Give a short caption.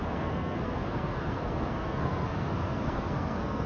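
Wind blowing across the microphone over the steady wash of surf breaking on a sandy beach.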